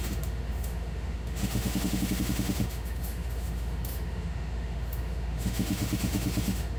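Juki industrial sewing machine stitching a seam in two short runs of about a second each, a rapid, even clatter of needle strokes, over a steady low hum.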